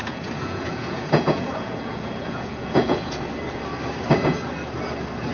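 Wheels of the Pokémon Train Kesennuma diesel railcar clacking over rail joints, a double click about every one and a half seconds over a steady running rumble, heard from inside the train.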